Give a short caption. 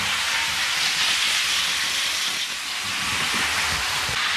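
HO-scale model trains running on track, the Piko ICE 3 and the Bachmann Acela Express: a steady whirring hiss of their motors and wheels on the rails.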